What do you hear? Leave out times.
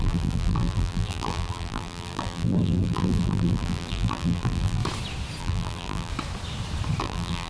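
A tennis rally.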